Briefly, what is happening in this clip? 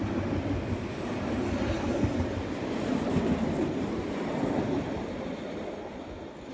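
GoldenPass Panoramic train passing close by, hauled by an electric locomotive.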